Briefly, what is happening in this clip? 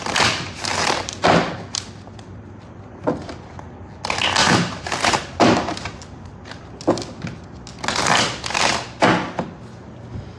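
A deck of angel oracle cards being shuffled by hand.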